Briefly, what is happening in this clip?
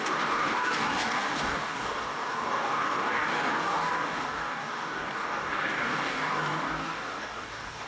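Boeing 777 jet engines running at low power on the runway.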